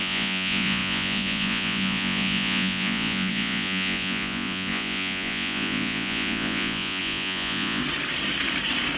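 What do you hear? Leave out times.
Battery-powered Tomy toy train engine running laps of plastic track, its small motor and gears whirring steadily with the rattle of its wheels and the coach and truck behind it on the rails.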